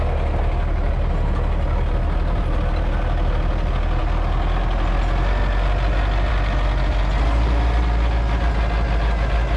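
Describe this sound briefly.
MTZ tractor's diesel engine running steadily, heard from inside the cab as it drives across a field.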